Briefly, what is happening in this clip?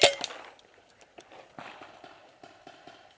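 Paintball marker firing two rapid strings of about five shots each.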